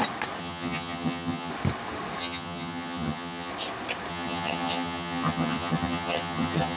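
Scattered light clicks, knocks and scrapes of small parts being handled on a workbench: a phone circuit board and metal PCB holder being moved, then a multimeter's rotary selector dial being clicked round, with the sharpest clicks near the end.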